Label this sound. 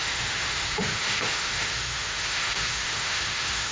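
frying meat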